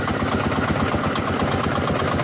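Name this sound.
boat engine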